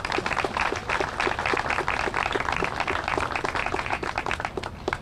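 A small crowd applauding, many hand claps together, thinning out and stopping near the end.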